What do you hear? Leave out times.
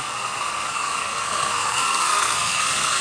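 HO-scale model of the VT 11.5 TEE diesel train running on its track: a steady whirring hiss from its motor and wheels on the rails.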